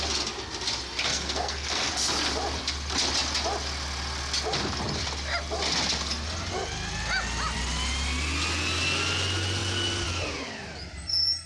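Natural-gas automated side-loader garbage truck at work: clanks and knocks from the lifting arm handling a cart over the steady engine hum, then a rising whine as the engine revs and the truck pulls away, dropping off and fading near the end.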